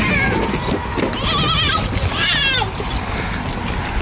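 Goats bleating: a few short, high, quavering bleats, the clearest about one and a half and two and a half seconds in. A single sharp knock comes a little after a second in.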